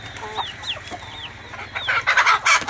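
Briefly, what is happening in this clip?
A flock of chickens clucking and cheeping steadily while feeding, many short overlapping calls.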